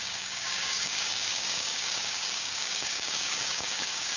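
Masala-coated fish sizzling steadily in hot coconut oil in a cast-iron tava, with a few faint crackles as more pieces are laid in.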